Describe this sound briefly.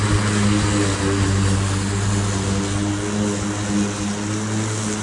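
Electric rotary lawnmower running steadily as it is pushed over grass: a steady motor hum whose pitch wavers slightly under load.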